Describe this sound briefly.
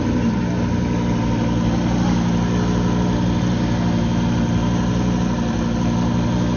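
Twin-turbocharged Lamborghini Huracán V10 idling steadily at a constant pitch.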